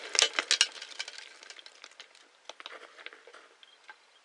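Shattered glass jar fragments and debris landing and clinking after a firecracker blast: a dense patter of sharp clicks at first that thins out to scattered ticks over a few seconds.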